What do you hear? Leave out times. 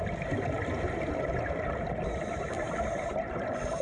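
Scuba diver's regulator breathing heard underwater.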